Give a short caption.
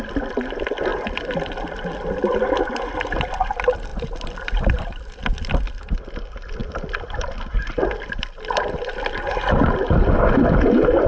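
Underwater sound from a submerged GoPro Hero 8 microphone while snorkeling: muffled water sloshing and gurgling against the camera, with irregular low thumps and surges as it moves through the water. A faint steady hum sits underneath.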